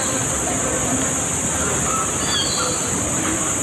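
Steady high-pitched chorus of insects, with a brief chirp about two and a half seconds in.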